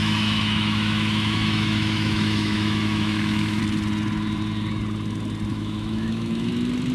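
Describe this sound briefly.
Ridge Runner ultralight's engine and propeller running steadily at low taxiing power.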